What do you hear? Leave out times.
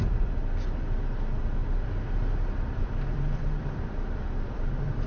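A third-generation Toyota Tacoma heard from inside the cab while driving slowly on a dirt trail: a steady low engine and road rumble, with a few faint knocks as it goes over bumps.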